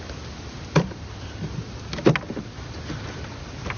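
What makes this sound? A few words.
tool clacks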